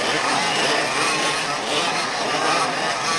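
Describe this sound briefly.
A pack of two-stroke racing go-kart engines running together at high revs, many overlapping pitches rising and falling as the karts race past.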